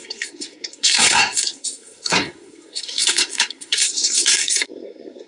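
A paper butter wrapper crinkling and tearing as a stick of butter is peeled off into a small metal saucepan, with a sharp knock against the pan about two seconds in. The crinkling comes in irregular clusters, loudest a little after half a second in.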